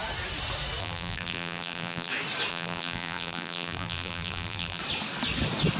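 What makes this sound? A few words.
bird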